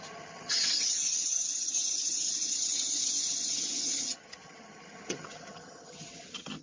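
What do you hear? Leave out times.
Wood lathe motor running with sandpaper pressed against the spinning wooden blank.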